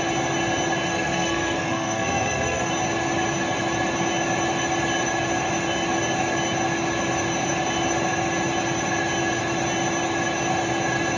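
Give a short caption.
Upright vacuum cleaner switched on.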